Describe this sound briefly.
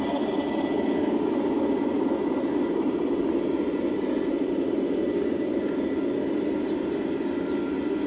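Large-scale model passenger train running on an outdoor garden railway track: a steady rolling rumble of wheels on the rails, slowly growing quieter.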